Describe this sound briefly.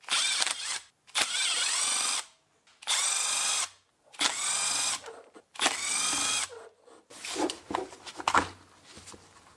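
Electric screwdriver run in a quick series of short bursts on screws, its whine wavering up and down in pitch with each burst.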